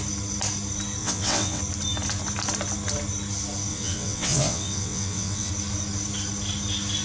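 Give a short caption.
A sheet of paper being folded and creased by hand: scattered crisp rustles, taps and creasing clicks.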